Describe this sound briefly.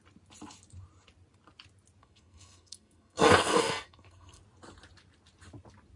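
Jjajangmyeon noodles in black bean sauce slurped up with chopsticks.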